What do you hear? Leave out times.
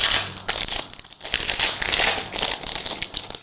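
Foil trading-card pack wrapper being torn open and crinkled by hand.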